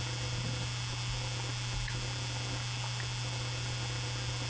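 Steady electrical mains hum in the recording, with a faint click about two seconds in.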